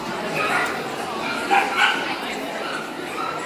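A dog barking a few short times, about a half and one and a half seconds in, over steady background chatter.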